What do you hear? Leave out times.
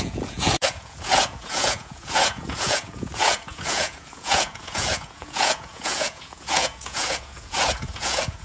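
Hand-cranked chaff cutter with an iron flywheel chopping green fodder.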